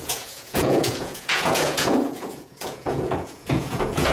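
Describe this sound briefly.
Multi-tool scraper gouging and prying drywall and caulk off a bathtub's flange: repeated irregular scraping, crunching and tearing strokes, with brief pauses between bursts.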